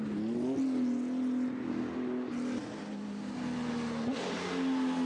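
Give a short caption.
Race car engines revving hard and accelerating through the gears, the pitch climbing and dropping sharply at each change, beginning with a classic open-wheel single-seater race car passing.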